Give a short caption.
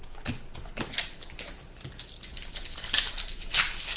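Foil wrappers of 2014 Panini Contenders football card packs crinkling and tearing open, with cards handled and flicked between the hands.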